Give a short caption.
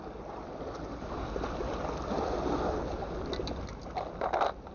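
Sea water washing steadily against rocks.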